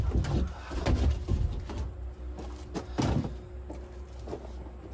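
A large sheet panel being handled against a wooden wall: knocks and scrapes, with two loud knocks about a second in and about three seconds in.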